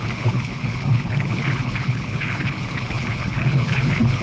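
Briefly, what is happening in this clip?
Water rushing along a J/24 sailboat's hull and wind on the microphone as the boat sails downwind at about 7 knots, a steady noisy wash broken by irregular low thumps.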